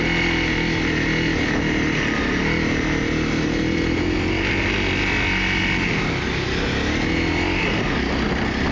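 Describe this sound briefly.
Honda CRF250L's single-cylinder four-stroke engine running as the bike is ridden along a dirt trail. Its note rises and falls as the throttle is worked.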